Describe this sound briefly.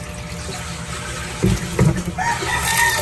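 Tap water running steadily.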